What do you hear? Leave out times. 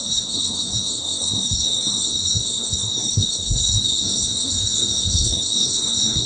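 Crickets chirring steadily, a high unbroken shimmer, with faint low thumps scattered through it.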